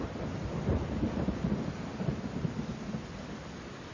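Heavy rain falling steadily, with a low rumble of thunder that swells about a second in and dies away toward the end.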